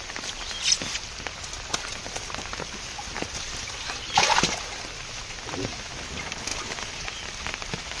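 Steady light patter of rain, with fish flapping and the wet cast net rustling on the grass as the catch is picked out. A louder rustle comes about four and a half seconds in.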